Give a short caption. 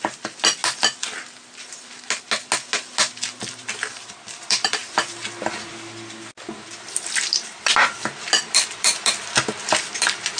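Thick, wet çemen (fenugreek spice paste) being kneaded by hand in a glass bowl, a quick run of clicks and taps against the glass.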